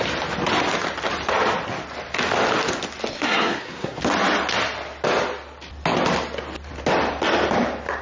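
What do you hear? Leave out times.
Cardboard snack boxes and plastic bags being set down and shuffled on a hard countertop.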